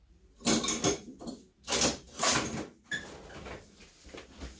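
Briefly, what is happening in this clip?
Someone rummaging for a pair of needle-nose pliers off to the side: a few short clattering, scraping noises.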